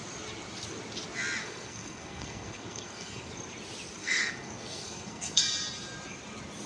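A crow cawing: two single short caws about three seconds apart, over steady outdoor background noise. A brief, sharp, high-pitched sound a little past the middle is the loudest thing.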